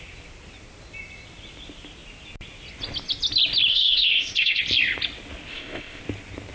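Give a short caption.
Bird calls.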